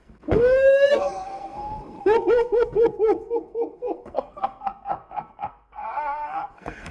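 Men laughing excitedly. About half a second in there is a loud held whoop that rises in pitch, then rhythmic hearty laughter follows.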